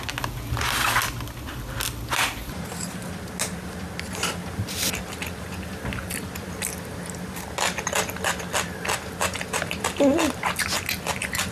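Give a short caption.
Close handling sounds of a paper box, clear plastic takeaway salad containers and wooden chopsticks: scattered short clicks, taps and crinkling rustles.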